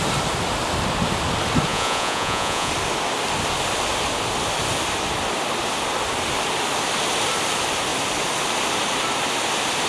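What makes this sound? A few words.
stream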